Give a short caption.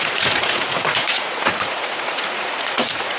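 Steady rain falling, with irregular clicks and knocks as tent pole sections are handled and fitted together.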